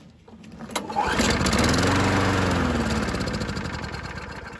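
6.5 HP Tecumseh OHV lawnmower engine pull-started on carb cleaner sprayed into the carburetor, with no gas in the tank. It catches about a second in, speeds up, then slows and fades away near the end as the spray burns off.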